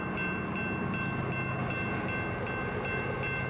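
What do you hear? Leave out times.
A CSX freight locomotive's air horn blowing three blasts as it approaches a grade crossing.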